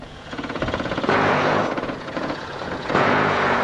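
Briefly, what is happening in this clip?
Pneumatic air chisel cutting into a van's sheet-metal body, a loud steady rattling hammer that stops briefly a few times and starts again.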